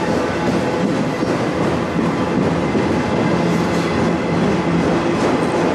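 Freight train of autorack cars rolling past close by, a steady loud rumble of wheels on rail with clicks from the wheels crossing rail joints, coming more often near the end.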